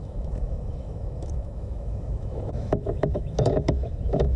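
Handling noise at a car's trunk fuse box: a steady low rumble, then a quick run of clicks and rattles about three seconds in as the taped wires are moved around.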